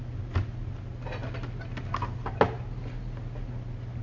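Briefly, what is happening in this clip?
Scattered plastic clicks and taps from a Samsung N8000 tablet's back cover as it is pressed along the edge so its clips snap into place.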